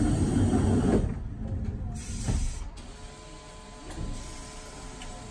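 Tram standing still: a rough mechanical rumble for about the first second, then a quieter steady hum of its onboard equipment with a faint whine.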